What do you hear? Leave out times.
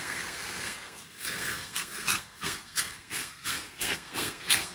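Saites, Kalamata's hand-held cardboard gunpowder rockets, firing together: a rushing, spraying hiss of burning powder broken by many sharp cracks in quick succession.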